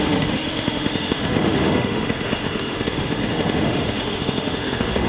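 Moster 185 single-cylinder two-stroke paramotor engine idling steadily, with a fast even firing rhythm that swells and eases slightly.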